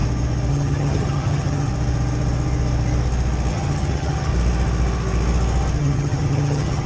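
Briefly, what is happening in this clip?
Ursus tractor's diesel engine running steadily, heard from inside the cab, as the tractor pulls a seedbed cultivator across the field.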